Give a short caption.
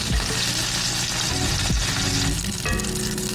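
Breaded chicken cutlets sizzling as they shallow-fry in oil in a cast-iron skillet, with a few knocks of metal tongs against the pan as they are turned.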